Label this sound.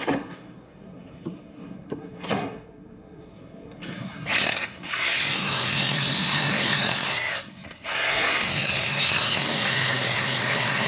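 power tool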